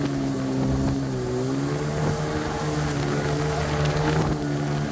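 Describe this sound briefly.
Jet ski engine running under way.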